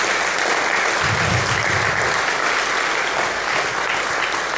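A congregation applauding: many people clapping together in a steady patter.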